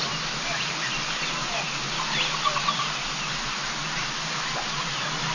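Steady outdoor hiss with a few faint, short bird calls scattered through it.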